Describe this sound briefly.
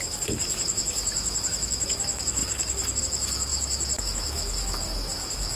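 Crickets chirring steadily at night in two high pitches, a fast even trill. Now and then a spoon clicks lightly against a ceramic soup bowl.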